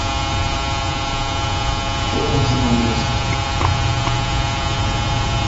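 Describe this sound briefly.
Steady electrical mains hum and hiss picked up by an infrared camera's microphone.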